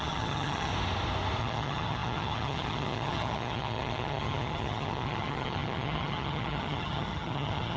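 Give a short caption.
Dash 8-400 turboprop taxiing, its propellers and engines making a steady, loud drone.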